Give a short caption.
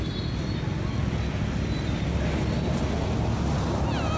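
Steady low rumbling outdoor background noise.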